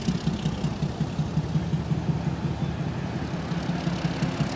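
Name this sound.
diesel locomotive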